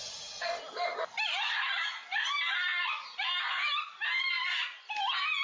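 A dog barking repeatedly in quick runs of barks.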